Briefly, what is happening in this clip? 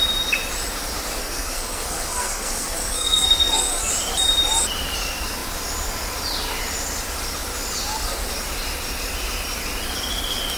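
Birds calling in short whistles and chirps, scattered and unevenly spaced, over a steady background hiss of outdoor ambience.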